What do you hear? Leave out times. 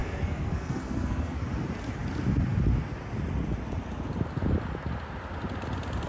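Outdoor city ambience: wind buffeting the microphone in uneven gusts, with road traffic.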